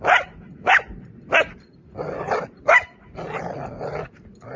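Young dog barking: four short, sharp barks a fraction of a second to a second apart, with softer noisy sounds between them.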